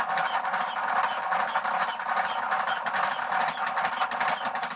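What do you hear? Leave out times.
Hand chisel cutting a spinning wooden workpiece on a foot-treadle wooden lathe, heard as a dense, rapid scraping clatter mixed with the rattle of the lathe's wooden gears.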